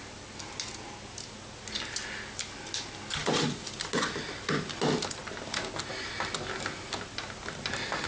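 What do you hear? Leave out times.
A flathead screwdriver prying at the seam of a plastic remote control case: scattered clicks and scrapes.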